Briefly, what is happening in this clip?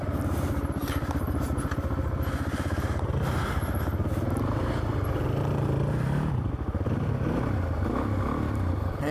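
Suzuki DR-Z400S single-cylinder four-stroke engine running under way, its revs rising and falling with the throttle as the bike climbs a rocky trail. Scattered scrapes, clicks and knocks from the bike going over rocks.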